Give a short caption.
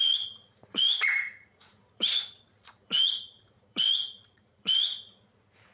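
Grey francolin calling.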